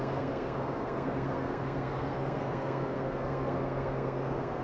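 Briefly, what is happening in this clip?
Amtrak passenger train standing at an underground station platform, giving off a loud, steady hum over constant noise.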